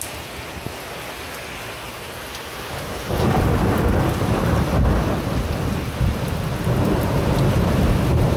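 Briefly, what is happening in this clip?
Thunderstorm: steady heavy rain with thunder rumbling.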